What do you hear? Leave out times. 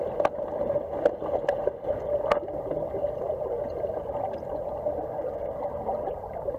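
Underwater sound of a swimming pool picked up by a submerged camera: a steady, muffled rushing with scattered sharp clicks and knocks, a few of them loud.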